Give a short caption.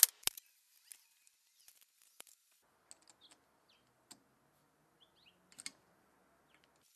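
Metal clatter from dismantling an old electric motor.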